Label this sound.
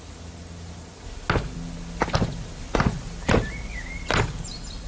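footsteps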